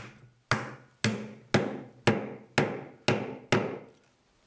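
Repeated blows driving a fox-wedged tenon down into its blind mortise: sharp strikes on the wood at about two a second, each ringing briefly, eight in a row, then a short pause and one more near the end. The hidden wedges are being forced into the tenon's saw kerfs, spreading it tight inside the mortise.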